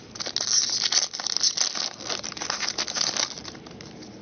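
Foil trading-card pack wrapper crinkling and tearing as it is opened, a dense crackle that dies down about three and a half seconds in.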